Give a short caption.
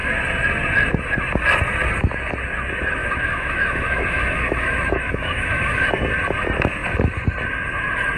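Muffled voices over a steady rumble.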